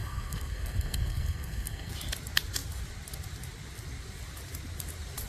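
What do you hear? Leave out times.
Open wood fire crackling with scattered sharp snaps under a steaming wok, over a low steady rumble.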